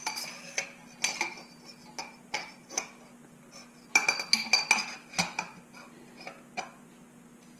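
Metal parts of a DR-Z400 fork cartridge clinking and knocking as the damper rod and top-out spacer are handled in the aluminium cartridge tube. Light metallic clicks with a ringing tone, busiest about three and a half to five seconds in and sparser near the end.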